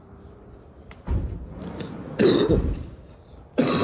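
A man coughing and clearing his throat: two short, rough bursts about a second apart.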